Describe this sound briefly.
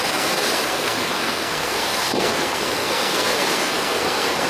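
Choppy canal water churning and rushing.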